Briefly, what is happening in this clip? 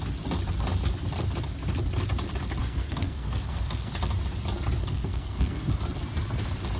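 Roller coaster car rattling along its track, a quick run of clicks and clacks over a steady low rumble.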